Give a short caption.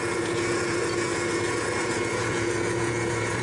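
Stand mixer motor running steadily with an even hum while whipping egg whites.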